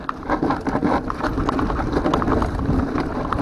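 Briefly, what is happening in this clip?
Mountain bike rattling and clattering as it rolls downhill over a rough gravel and grass track, with dense knocks from the frame and handlebar-mounted gear.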